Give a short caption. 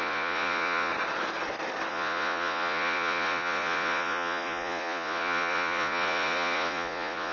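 Metal lathe running with a boring bar cutting into an aluminum workpiece, boring out the hole for a bearing: a steady, loud cutting hiss over the machine's hum.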